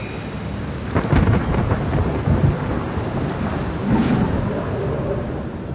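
Steady heavy rain with a sharp crack of thunder about a second in that rolls on as a low rumble, and a second, weaker rumble about three and a half seconds in. The rain eases off near the end.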